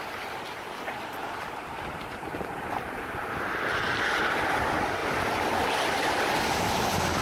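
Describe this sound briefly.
Wind rushing on a phone microphone outdoors, with street noise.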